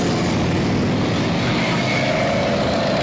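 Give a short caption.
A steady stream of cruiser and touring motorcycles passing close by, their engines running loudly and continuously, with a few rising revs as bikes go past.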